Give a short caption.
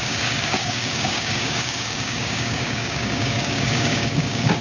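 Diced ham, cabbage and onion sizzling in a frying pan as they are stir-fried, with a spatula clicking and scraping against the pan.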